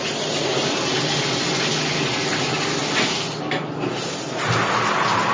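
Shower turned on: water starts spraying from the showerhead and runs as a steady hiss of falling water, dipping briefly about three and a half seconds in.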